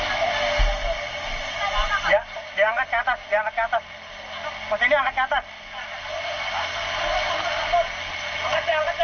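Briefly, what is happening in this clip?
An engine running steadily under the voices of a crowd of people.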